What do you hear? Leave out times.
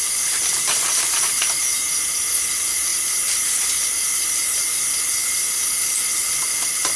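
Steady high-pitched chorus of night insects, several unbroken tones laid over a hiss.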